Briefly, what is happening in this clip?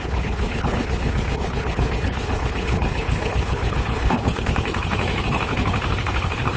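Small farm tractor's diesel engine running steadily under load while towing a loaded trailer over rough ground, with an even, fast chugging.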